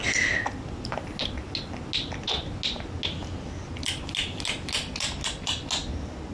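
A series of sharp clicks made with the mouth, well over a dozen. They come spaced out at first, then speed up to about three a second for a couple of seconds before stopping.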